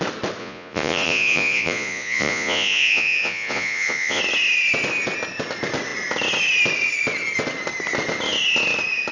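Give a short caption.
Six Original Fireworks 'The Force' cakes firing together: a dense barrage of sharp bangs from titanium salutes.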